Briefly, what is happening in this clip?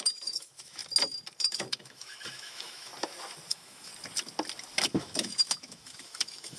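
Irregular clicks, taps and light rattles of fishing gear being handled in a small boat.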